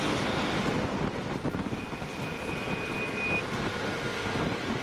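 KTM 390's single-cylinder engine running while riding in traffic, mixed with steady wind rush.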